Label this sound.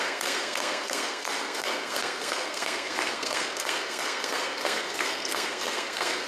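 applause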